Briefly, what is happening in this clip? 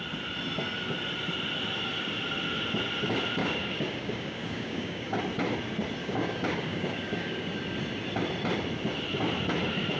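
A c2c Class 720 Aventra electric multiple unit, two units coupled, passes slowly.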